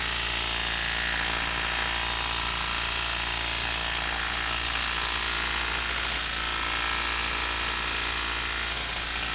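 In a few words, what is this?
impact wrench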